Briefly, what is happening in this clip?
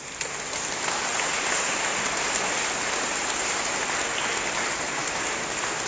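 Congregation applauding.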